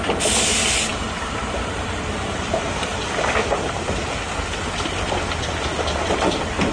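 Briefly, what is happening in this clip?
Heavy diesel dump trucks and earthmoving machinery running steadily.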